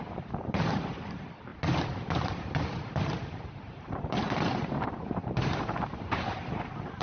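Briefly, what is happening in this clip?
Aerial firework shells from an Itria Fireworks display bursting in a long irregular series of dozens of sharp bangs. The bangs often come two or three in quick succession, each trailing an echo.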